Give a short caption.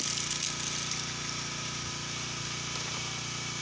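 A fishing boat's engine running steadily at low revs.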